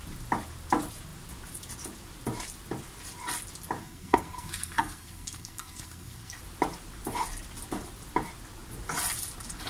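A spoon stirring thick spinach risotto in a pot, with faint, irregular knocks and scrapes of the spoon against the pan as the parmesan is worked in at the end of cooking.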